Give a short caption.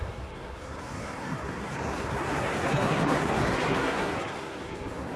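Sea waves breaking and washing in.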